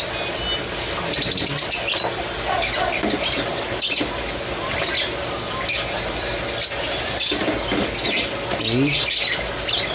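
Lovebirds chirping in a rapid string of short, high-pitched calls.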